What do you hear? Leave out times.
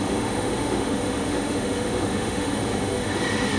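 ENCO vertical band saw running steadily just after being switched on, its motor and blade making a continuous machine hum.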